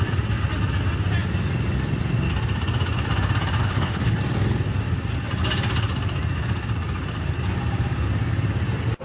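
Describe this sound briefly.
Small gasoline engines of Tomorrowland Speedway cars running as the cars drive around the track, a steady engine drone.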